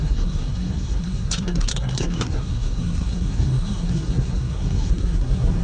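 Rain drumming on a car's windshield and roof, heard from inside the moving car over the steady rumble of engine and tyres on a wet road. A quick run of sharp clicks comes about one to two seconds in.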